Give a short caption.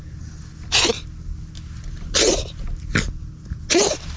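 Orange-and-white stray cat purring low while being stroked.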